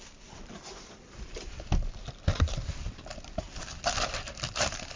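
A cardboard Topps Match Attax Chrome card box being handled and opened: two sharp knocks about two seconds in, the second the loudest, then the cardboard lid pulled and torn open with rustling near the end.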